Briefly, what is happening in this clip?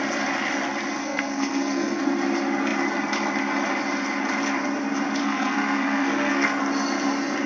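A steady motor hum under a noisy background of voices.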